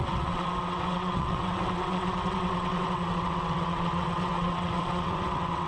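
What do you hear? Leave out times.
DJI Phantom 1 quadcopter's motors and propellers whining steadily in flight, heard from the camera mounted on the drone itself; the pitch wavers slightly as the motors change speed.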